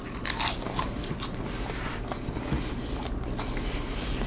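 A person chewing a mouthful of popcorn, with scattered crisp crunching crackles.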